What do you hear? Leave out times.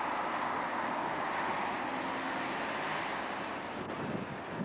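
Diesel bus and coach engines running at a bus station, with a coach moving close by.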